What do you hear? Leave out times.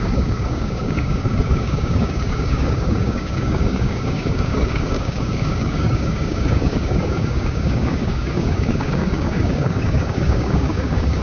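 Motorcycle engine running while under way.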